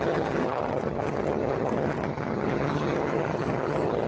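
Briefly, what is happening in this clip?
Wind buffeting the microphone over the steady noise of city traffic, rising and falling in gusts.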